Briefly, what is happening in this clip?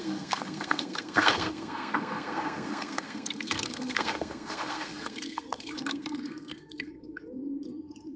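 Bare feet squishing and sloshing in a bucket of wet sand and water, with irregular splashes and squelches.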